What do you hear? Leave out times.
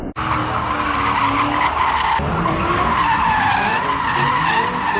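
Drift cars sliding sideways, engines revving up and down hard with tyre squeal. The sound changes abruptly several times as the takes cut.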